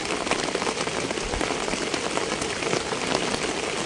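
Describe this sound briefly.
Steady rain falling on a surface, a dense hiss full of small drop ticks.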